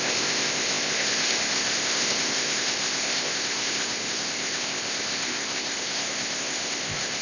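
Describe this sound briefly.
Steady rain falling on open countryside vegetation, an even hiss without a break.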